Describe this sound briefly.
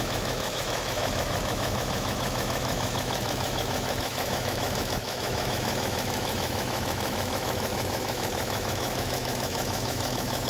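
Cummins N14 Plus inline-six turbo diesel in a Western Star truck, idling steadily.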